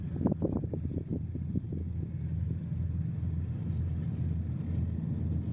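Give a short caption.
Diesel freight train passing: the locomotives' engines give a steady low drone, with the rumble of a long string of container wagons rolling along the track.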